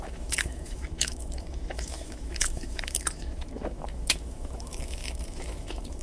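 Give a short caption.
Close-miked biting and chewing of a pepperoni pizza slice: the crust crunching in a run of many short, crisp clicks.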